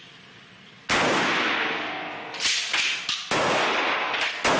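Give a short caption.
Gunshots from a Mossberg 500 pump-action shotgun and other guns at the range, about ten shots at uneven intervals. Each ends in a long echoing tail from the enclosed indoor range.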